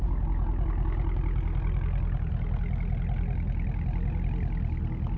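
A Dodge Charger's engine running at low revs as the car pulls slowly away, a steady deep exhaust rumble with no revving.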